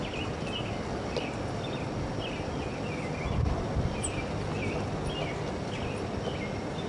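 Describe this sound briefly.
Outdoor background with small birds chirping on and off and one brief trill, over a steady low hiss.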